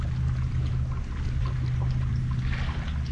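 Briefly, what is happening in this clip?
Small water splashes and lapping against the hull of a small fishing boat, over a low wind rumble and a steady low hum, with a few faint ticks.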